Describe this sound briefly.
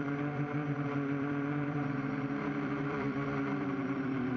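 TBS Discovery quadcopter's brushless motors and propellers whirring, close to the onboard camera.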